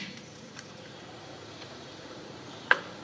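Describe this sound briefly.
Hammer striking a long steel punch set against the staked collar of a CV axle nut.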